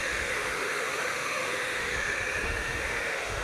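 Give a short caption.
Orange corded electric leaf blower running steadily at full power, blowing air through the valve into an inflatable water-walking ball to inflate it.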